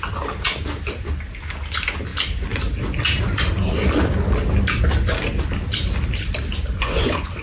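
Two people eating bibimbap and soup with metal spoons and chopsticks: quiet chewing and slurping, with scattered light clicks of utensils against the bowls.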